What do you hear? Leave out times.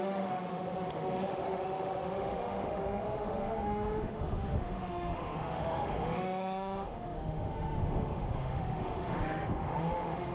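Small two-stroke minimoto (pocket bike) engines racing at high revs, the pitch climbing under acceleration and falling back again and again as the bikes brake and accelerate through the corners. The engine nearest the microphone dominates, with wind noise over it.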